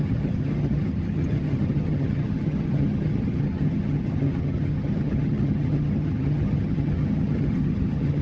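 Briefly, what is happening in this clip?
Steady cabin noise inside a Boeing 787-8 airliner on final approach: a low, even rumble of engines and airflow past the fuselage, with a faint steady hum above it.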